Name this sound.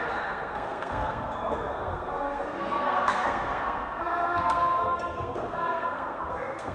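badminton racket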